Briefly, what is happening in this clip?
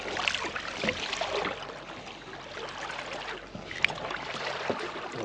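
Water lapping and trickling at the side of a small boat, with scattered sharp clicks and knocks of handling at the rail.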